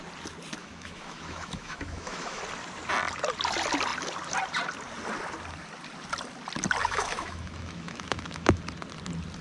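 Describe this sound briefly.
Scattered raindrops ticking on the packraft and the lake.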